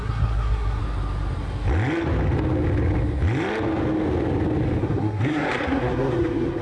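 BMW X6 M's 4.4-litre twin-turbo V8 breathing through an Fi Exhaust cat-back system, idling and then free-revved in about four quick blips, roughly two seconds apart, each a sharp rise in pitch.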